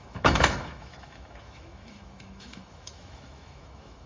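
Stable box door banged shut once, about half a second in.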